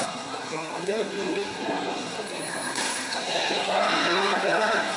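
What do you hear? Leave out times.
Badminton doubles rally: a few sharp racket strikes on the shuttlecock, with players' voices calling out between them.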